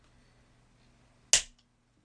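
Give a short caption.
Flush cutters snipping small plastic pieces off a servo pan/tilt bracket.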